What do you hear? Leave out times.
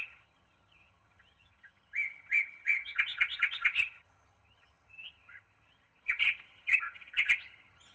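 Birds chirping in short bursts of rapid trilled notes, several separate snippets with silent gaps between them.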